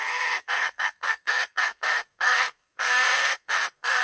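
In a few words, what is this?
junglefowl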